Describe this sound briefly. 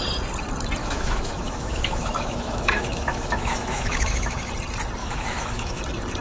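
Backyard water feature trickling and splashing steadily, with a few short high-pitched ticks.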